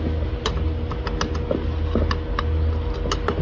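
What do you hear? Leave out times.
Small metal scoop scraping and tapping as gritty potting soil is spooned and scattered into a succulent pot: irregular small clicks and rustles.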